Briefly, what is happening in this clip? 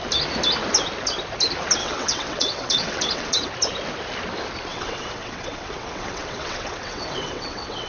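Riverside nature ambience: songbirds over a steady soft rush like flowing water.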